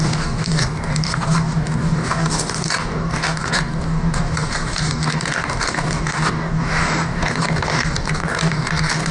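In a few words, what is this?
paper wrapper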